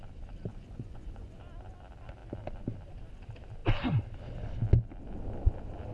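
Garaventa CTEC detachable quad chair's grip rolling over a tower's CTEC sheave train: a loud clatter with a falling whine about three and a half seconds in and a couple of sharp clicks, then a low rumble from the haul rope and chair.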